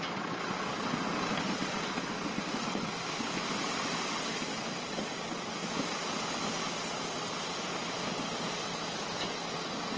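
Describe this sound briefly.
Gravel sliding out of a tipper truck's raised bed onto the ground, a steady hiss with a few separate stone clicks, over the truck's engine running at idle.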